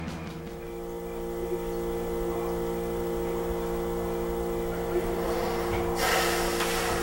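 A steady low hum of several held tones, with a hiss joining it about six seconds in.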